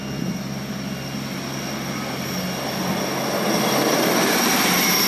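A Class 158 diesel multiple unit approaching and running past at a level crossing. Its diesel engine drone is steady at first, then the passing train grows louder from about three seconds in, loudest near the end.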